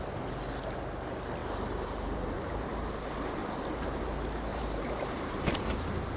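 River water rushing over a shallow, stony run, a steady noise, with a low rumble of wind on the microphone. A brief sharp sound about five and a half seconds in.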